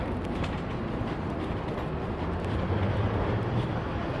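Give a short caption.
Steady city street traffic noise: road vehicles' engines and tyres running past without a break.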